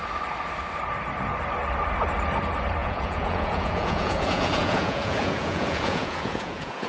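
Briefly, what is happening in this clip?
Twin ALCO WDG3A diesel locomotives passing at speed, their turbocharged engines running loud with a deep rumble and a steady whine.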